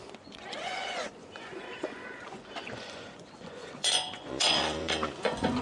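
Galvanised steel cattle crush rattling and clanging as a weanling calf is held in it, with two loud metal bangs about three and a half and four and a half seconds in, the second one ringing on briefly. A short squeak is heard about half a second in.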